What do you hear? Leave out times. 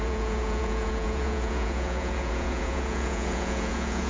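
Mobile crane's engine running steadily during a lift, with a deep low hum.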